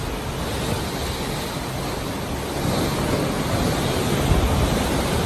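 Steady rush of sea water churning along a moving ship's hull, mixed with low wind rumble; it grows louder about halfway through.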